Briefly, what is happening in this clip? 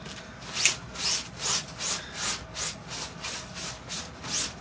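Paper towel wiping a damp plastic silkscreen stencil dry on a waffle-weave towel.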